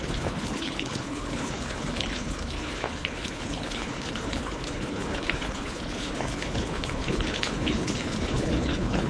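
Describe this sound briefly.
Heavy rain falling steadily: a constant hiss dotted with many close, sharp drop hits, over a steady low rumble.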